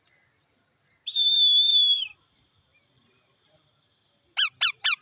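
Indian ringneck parakeets calling: one long, steady high note lasting about a second, then a few seconds later three quick shrill calls, each falling in pitch.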